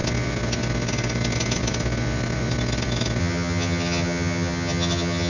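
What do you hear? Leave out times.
Surface grinder running, its wheel grinding the rounded rear of a steel Mauser receiver: a steady motor hum under a hiss with a fine crackle of wheel contact.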